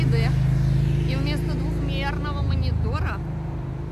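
A steady low motor hum, like an engine running close by, under brief fragments of a woman's voice; the hum eases a little near the end.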